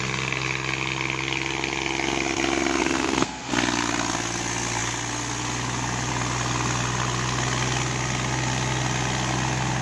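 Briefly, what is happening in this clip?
Tractor engine running steadily while the tractor puddles a flooded paddy field on cage wheels.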